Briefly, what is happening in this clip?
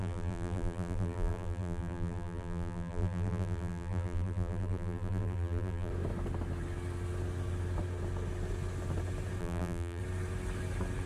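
Kymco two-wheeler under way: a steady low engine drone with wind rushing over the microphone, the rush swelling a few times.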